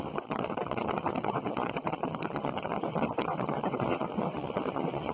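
Running noise of a moving train heard from an open side door: continuous rumble and rattle of wheels on rail, full of quick irregular clacks, with wind buffeting the microphone.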